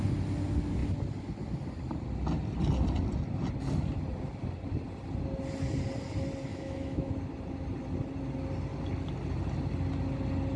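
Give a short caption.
Hidromek 500LC crawler excavator working: its diesel engine and hydraulics run under load with a steady drone while it loads rock and dirt into a dump truck. A few short hisses cut through the drone at intervals.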